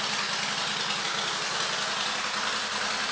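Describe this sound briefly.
A 2007 Harley-Davidson Heritage Softail Classic's Twin Cam 96 V-twin idling steadily and loud through Rinehart aftermarket exhaust pipes.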